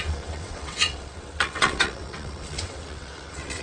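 Metal pot-support grate being fitted onto a portable butane camp stove: several light metal clicks and clinks spread over a few seconds.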